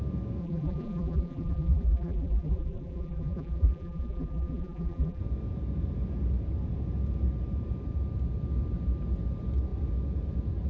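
Steady cabin noise inside a passenger jet in flight with its wing spoilers raised: a deep, even rumble with a thin steady whine above it.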